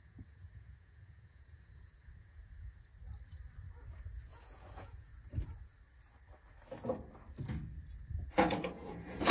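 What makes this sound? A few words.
car engine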